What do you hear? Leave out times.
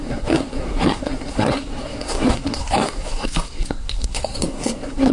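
Mouthfuls of shaved ice crunching between the teeth as they are bitten and chewed, in quick runs of crisp crunches with short pauses between spoonfuls.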